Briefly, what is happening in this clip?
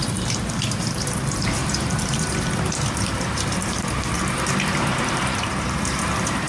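Water dripping and trickling, with scattered small drips.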